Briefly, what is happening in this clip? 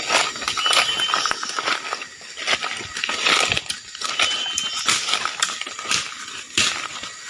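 Footsteps crunching and rustling through dry leaf litter and brushing through undergrowth at a quick walk, in irregular crackles and scuffs.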